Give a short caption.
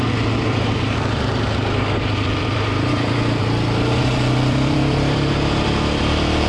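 2008 Yamaha Raptor 700 ATV's single-cylinder four-stroke engine running steadily under way, its pitch shifting a few times with the throttle.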